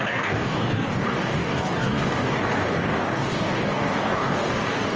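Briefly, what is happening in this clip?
Container flat wagons of a freight train rolling past on the track: a steady, loud rumble of wheels on rail.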